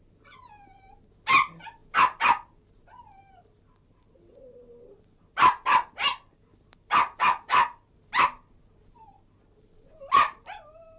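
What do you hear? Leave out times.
Cairn terrier whining in short falling whimpers, broken by sharp barks and yelps.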